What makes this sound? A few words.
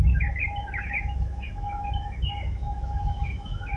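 birds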